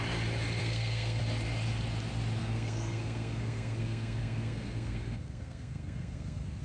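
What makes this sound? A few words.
vehicle engine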